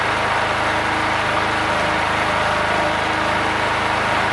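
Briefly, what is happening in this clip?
Multipro GG 3900 portable generator engine running steadily under the load of an inverter stick welder, with the crackle and sizzle of the welding arc over it.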